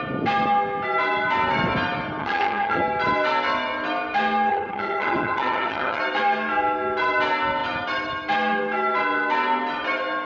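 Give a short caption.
A ring of six church bells (tenor 8-3-22 cwt, tuned to G) being rung in changes: an unbroken, even stream of bell strikes, each ringing on into the next.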